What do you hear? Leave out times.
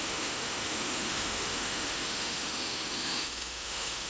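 Handheld angle grinder with a hoof-trimming disc grinding down a cow's hoof horn.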